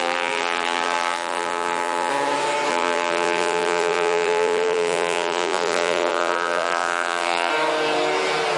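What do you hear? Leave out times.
Several 270cc micro sprint engines racing together. Their overlapping notes rise and fall over and over as the cars accelerate down the straights and lift for the turns.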